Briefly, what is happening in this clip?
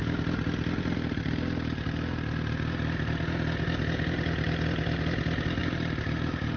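Suzuki GSX-R1000's inline-four engine idling steadily through an aftermarket Pro Race exhaust.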